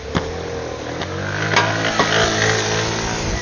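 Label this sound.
car engine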